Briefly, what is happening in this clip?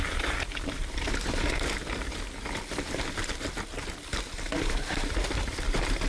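Trek Remedy full-suspension mountain bike riding down a dirt trail: tyres rolling over the rough surface, with frequent knocks and rattles from bumps and wind rumbling on the microphone.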